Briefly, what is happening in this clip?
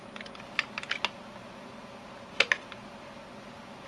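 Irregular sharp plastic clicks of computer controls being pressed, some single and some in quick pairs or short runs of three or four, over a faint steady hiss.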